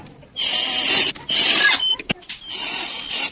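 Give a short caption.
Cordless drill drilling and driving drywall screws into laminated board in a dozen or so short bursts, some with a squeal that rises and falls in pitch.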